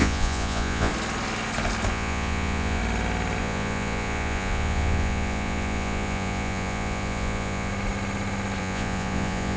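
RV fresh-water pump running steadily with a low hum, now feeding through a newly installed accumulator tank charged to about 34 PSI to smooth out its surging.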